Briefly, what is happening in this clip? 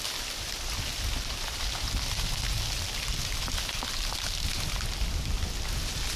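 Freezing rain falling on ice-glazed branches and crusted snow: a steady hiss dotted with many small icy ticks.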